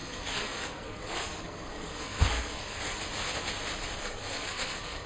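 Cling film rustling as it is peeled off a ball of chilled pastry dough, with a few faint crinkles and one soft thump about two seconds in.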